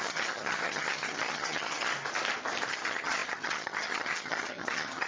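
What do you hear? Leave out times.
Audience applause.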